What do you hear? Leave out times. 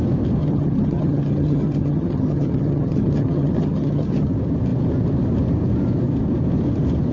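Airbus A350-900 cabin noise in flight: a steady, even drone of engines and air rushing past the fuselage, strongest in the low range.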